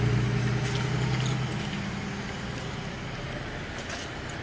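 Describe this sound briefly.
Street traffic.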